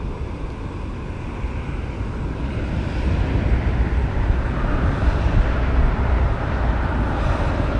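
Outdoor background rumble with no voices, a steady low noise that slowly grows louder from about two and a half seconds in.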